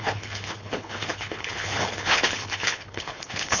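Clear plastic sleeve and plastic-covered canvas crinkling as a rolled diamond-painting canvas is pulled out and unrolled by hand: irregular crackling, busiest around the middle.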